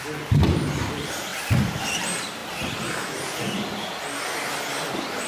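Radio-controlled 2wd off-road racing cars running, their motors whining up and down in pitch as they accelerate and brake. Two heavy thumps come about a second apart near the start.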